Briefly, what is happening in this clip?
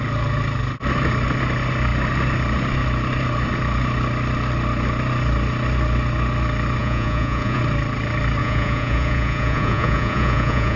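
ATV engine running steadily while the quad is ridden over sand and tundra.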